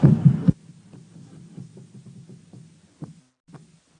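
A loud, low pulsing buzz, about ten pulses a second, with a few brief high ringing tones over it. It cuts off suddenly under a second in and leaves only a faint low pulsing with a couple of small clicks.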